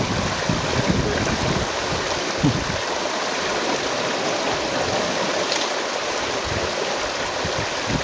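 A steady watery hiss with gusts of wind buffeting the microphone, and a few brief knocks, the loudest near the end.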